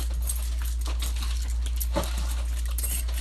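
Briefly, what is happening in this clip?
Small metallic jingling and scattered clicks, like a dog's collar tags as it moves about, over a steady low hum.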